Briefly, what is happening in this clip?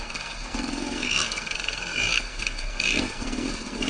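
Two-stroke dirt bike engine running at constantly changing revs as the rider rolls on and off the throttle, with frequent knocks and clatter from the bike over the rough, rocky trail.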